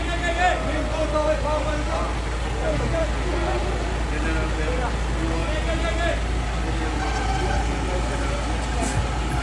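Indistinct voices talking over the steady low rumble of idling vehicle engines.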